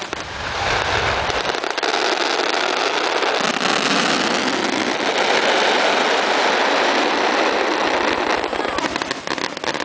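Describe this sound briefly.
Aerial fireworks display: a rapid, continuous barrage of shell bursts and crackling stars.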